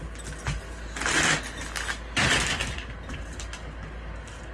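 Footsteps of shoes on a hard floor: a scuffing step, then a sharp clack, then a few lighter ticks.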